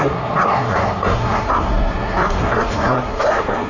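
A dog yipping and whining in short, high-pitched cries, about three a second.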